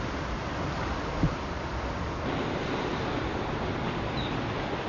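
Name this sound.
ocean surf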